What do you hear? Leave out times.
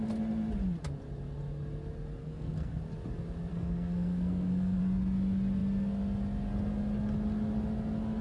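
Inside the cabin of a Toyota Corolla GLI 1.6 automatic, its 1.6-litre four-cylinder engine under low road and tyre rumble on a wet road.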